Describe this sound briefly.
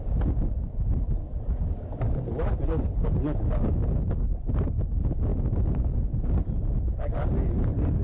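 Wind buffeting the microphone, a loud continuous low rumble.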